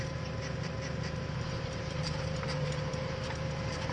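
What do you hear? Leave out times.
Tractor engine running steadily while pulling a mounted reversible plough through the soil, heard from inside the cab as a low drone with a constant whine over it.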